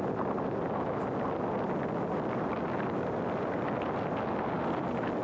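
Steady road and wind noise of a car driving at an even pace.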